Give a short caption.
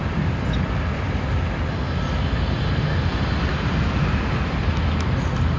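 Diesel freight locomotives running with a steady, deep rumble as the train moves slowly past.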